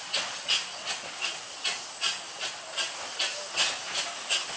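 A 2 ft gauge steam locomotive chuffing as it approaches, with steady exhaust beats about two and a half a second over a hiss of steam, growing slightly louder near the end.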